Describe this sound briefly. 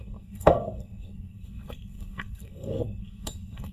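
Close-miked chewing of a mouthful of fuchka (pani puri).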